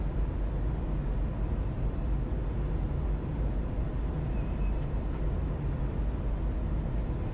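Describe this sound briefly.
Steady cabin noise of an Airbus A321 airliner in flight on its descent to land: a low engine hum and airflow rush heard inside the cabin, with a faint steady whine.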